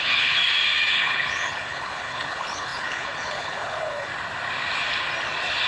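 Birds calling: short high chirps and a lower call that falls in pitch, over a steady rushing hiss that swells twice, about a second in and again near the end.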